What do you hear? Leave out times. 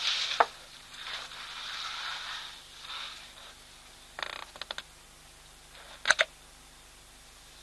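Two African elephant bulls sparring head to head.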